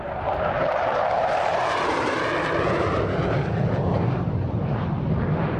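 Jet engine of a USAF Thunderbirds F-16 Fighting Falcon as it flies past. The noise swells to a peak about one and a half seconds in, with a sweeping, phasing whoosh, then eases off slightly as the jet moves away.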